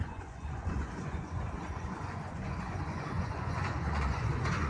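Miniature ride-on park train running along its track, a steady rumble of its running gear on the rails. It grows louder over the last second as the train draws near.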